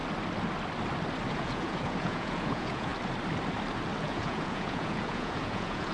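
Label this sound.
stream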